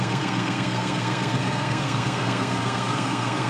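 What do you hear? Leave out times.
Grizzly G0776 gunsmithing lathe running steadily, a constant motor-and-gear hum, while the cutting tool turns down the sleeve pressed into a cast iron pulley.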